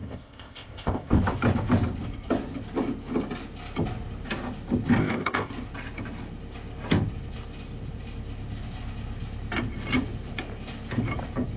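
Irregular metal knocks and clanks from hammering at a cutting wheel on a corn chopper head to work it loose. There is a single loud knock about six and a half seconds in and a quicker run of strikes near the end, over a steady low rumble.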